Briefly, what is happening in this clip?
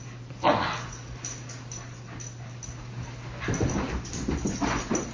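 Husky puppies play-fighting.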